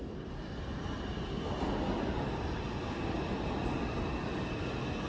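New York City subway train of R142-series cars approaching the station through the tunnel, its rumble growing louder about one and a half seconds in.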